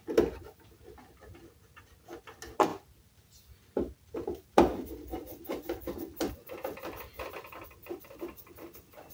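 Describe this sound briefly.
Small clicks and squeaky scrapes of hand work on a wall light switch being fitted back into its electrical box.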